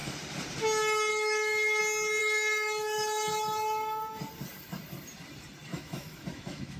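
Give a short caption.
Indian Railways WAG12 electric freight locomotive sounding its horn in long blasts.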